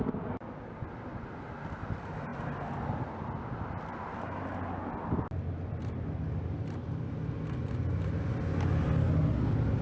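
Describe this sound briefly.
Street traffic.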